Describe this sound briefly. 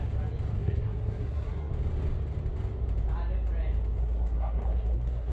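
Alexander Dennis Enviro500 double-deck bus heard from on board, its engine and drivetrain running in traffic with a steady low rumble.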